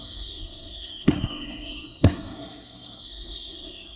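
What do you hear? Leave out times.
Aerial firework shells bursting in a display, about eight sharp bangs at irregular intervals, over a chain of high whistling tones that each glide downward and overlap one another.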